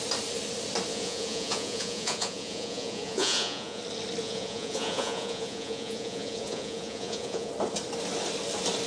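Chicken karahi frying in a large karahi wok: a steady sizzle of hot oil, with metal utensil clinks against the pan several times and a loud surge of sizzle about three seconds in. A steady hum runs underneath.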